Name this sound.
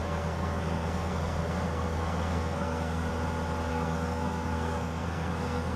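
excavator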